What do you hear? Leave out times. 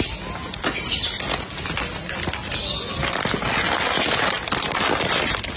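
Plastic food wrappers crinkling and crackling in irregular bursts as macaques grab and handle plastic-wrapped cakes.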